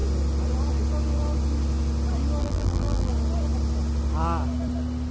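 Mobile crane's diesel engine running steadily with a deep, even drone, while it hoists a metro coach. A man's voice calls out near the end.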